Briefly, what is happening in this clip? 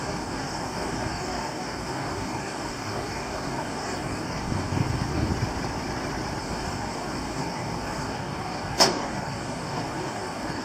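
Scania R480 truck engine running steadily while the Multilift hooklift arm is worked by its hydraulics.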